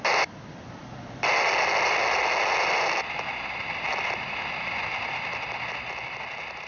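Two-way radio static: a loud hiss that cuts in and out abruptly several times with no voice on it, and stops suddenly near the end.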